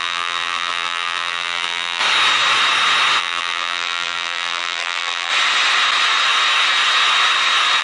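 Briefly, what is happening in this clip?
Handheld hair dryer blowing steadily at close range, a thin high whine over the rush of air.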